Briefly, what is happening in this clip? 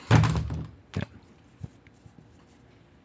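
Handling noise as a rubber duck is set on top of a jar on the desk.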